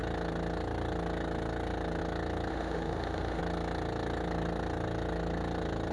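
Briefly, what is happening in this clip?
Engine of a motorized outrigger boat (bangka) running steadily under way.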